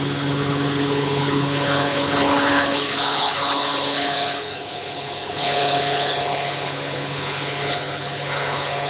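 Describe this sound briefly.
CNC router's spindle and cutter routing through polycarbonate sheet: a steady multi-tone machine whine over a rushing hiss, with the tones shifting in pitch a few times as the cut goes on.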